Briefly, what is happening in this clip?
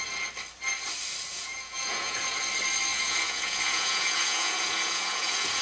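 Roberts R707 transistor radio sounding through its loudspeaker.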